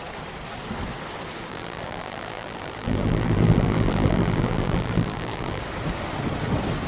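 Steady rain falling. About three seconds in, a long low rumble of thunder joins it.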